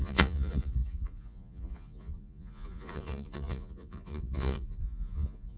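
Irregular knocks and scrapes over a low rumble: handling noise as the phone camera is moved around inside a pickup truck cab.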